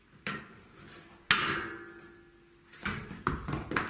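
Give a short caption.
Heels of suede pumps and stockinged feet knocking on the steps of a metal stepladder as a woman climbs down.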